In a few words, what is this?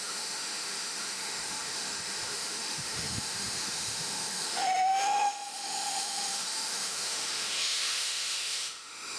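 steam locomotive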